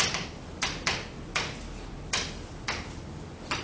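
Chalk striking and writing on a chalkboard: about nine sharp taps at uneven intervals, some in quick pairs.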